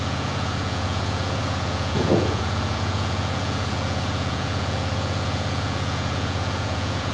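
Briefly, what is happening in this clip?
EZ Boardwalk 40 bandsaw mill's engine idling steadily, with three separate sharp thuds.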